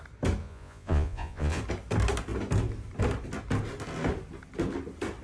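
Footsteps climbing a flight of wooden stairs, thudding about twice a second, then stepping onto a wood floor near the end.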